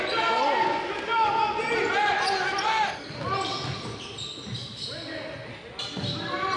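Basketball shoes squeaking sharply on a hardwood court during play, with a ball bouncing, in an echoing gym. The squeaks come thick in the first half, thin out in the middle, and pick up again near the end.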